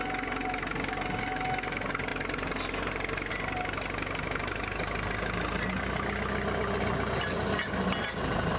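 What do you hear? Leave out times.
Small vintage crawler bulldozer's engine running steadily as the machine moves across grass.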